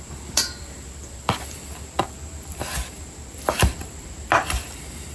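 Chef's knife cutting raw flat iron steak into bite-sized pieces on a bamboo cutting board, the blade knocking on the wood about eight times, roughly once every three-quarters of a second.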